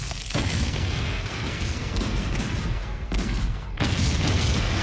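Heavy explosions from a bombardment booming over a battlefield in a deep, continuous rumble. Fresh blasts hit about half a second in and again about four seconds in.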